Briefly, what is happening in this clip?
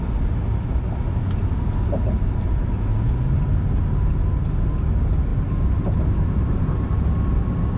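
Road noise inside a pickup truck's cabin at highway speed.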